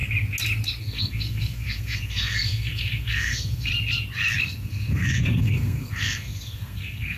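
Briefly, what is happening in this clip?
Small birds chirping and singing without pause, many quick notes overlapping.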